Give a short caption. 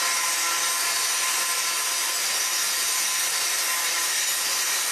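Angle grinder with a cutting disc slicing through steel tubing, a loud, steady screech.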